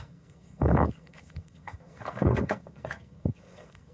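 A few short knocks and clatters of tools and parts being handled on a metal amplifier case, the loudest about a second in and another about two and a half seconds in.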